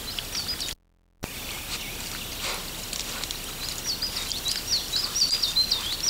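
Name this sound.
bird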